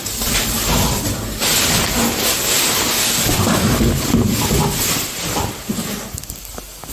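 Fabric rustling and light knocks as hands handle a baby stroller's carrycot and its cover.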